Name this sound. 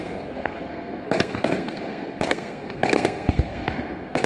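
fireworks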